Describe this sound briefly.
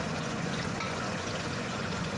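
Chicken tikka masala gravy sizzling steadily in its oil in a pan; the oil has separated from the masala, the sign that the curry is cooked through.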